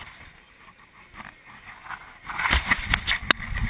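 Handling noise of a body-worn action camera: low rumbling and rubbing with sharp knocks as the camera is moved about, starting about two and a half seconds in.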